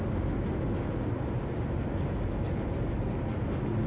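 Steady low rumble of a cargo ship under way, its machinery running as the ship turns to come alongside the berth.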